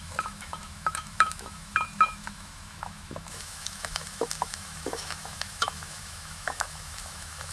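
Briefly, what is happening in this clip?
A wooden spatula stirring chopped onions in an aluminium pot, with irregular light taps and scrapes against the pot; a few knocks make the pot ring briefly.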